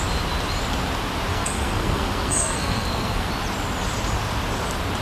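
Firecrest giving a few short, very high, thin calls, spaced a second or so apart, over a steady background hiss.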